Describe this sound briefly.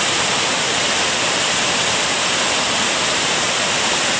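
Gooseberry Falls, a multi-tiered waterfall on the Gooseberry River, rushing steadily in full white-water flow: an even, unbroken sound of falling water.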